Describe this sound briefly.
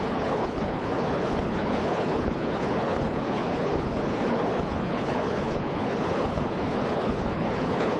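Multiple rocket launchers firing a salvo: a loud, steady rushing roar of the rockets' motors.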